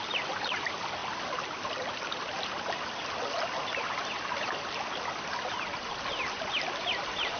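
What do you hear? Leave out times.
Soundtrack of a bird video playing through a television's speakers: a steady, stream-like trickling rush with a few short, high bird chirps and brief runs of fast ticking.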